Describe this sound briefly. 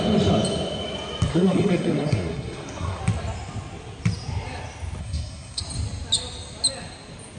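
Basketball game on an indoor hardwood court: the ball bouncing.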